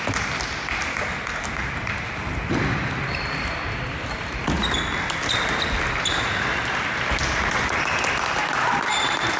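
Table tennis balls clicking off bats and tables, a rally at the near table among many others going on across a reverberant hall, over a steady murmur of voices. The clicks come thickest in the last few seconds, with a few short high squeaks among them.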